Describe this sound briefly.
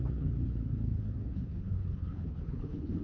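A motor vehicle engine running close by.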